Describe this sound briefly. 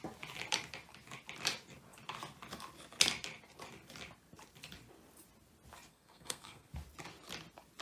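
Old English Sheepdog puppy chewing a whole quail, the bones crunching in quick, irregular crisp cracks.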